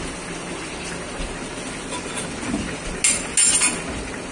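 Two sharp metal clanks on an aluminium cooking pot, about a third of a second apart and a little past halfway, each with a brief ringing tail. Under them is a steady hiss of rain.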